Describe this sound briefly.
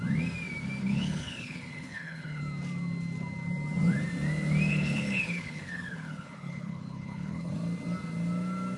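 Mazda RX-7's turbocharged rotary engine rising and falling in revs several times, each quick climb trailed by a slow fall.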